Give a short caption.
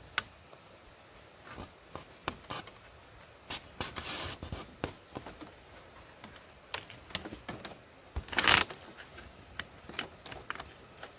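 Bamboo poles and woven bamboo panels being handled and fitted: scattered light taps, clicks and scrapes.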